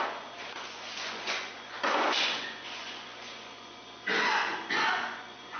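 Hard plastic Beyblade toy parts and launcher being handled and set down on a plastic stadium: five short clattering handling sounds, the loudest about one and a half seconds in.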